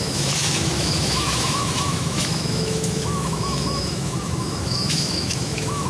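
Outdoor ambience: short high-pitched bird calls repeating every second or so, with a few lower wavering calls, over a steady low hum.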